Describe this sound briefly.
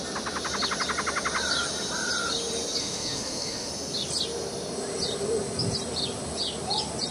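Several birds chirping and calling, many short high chirps over a steady high background hiss.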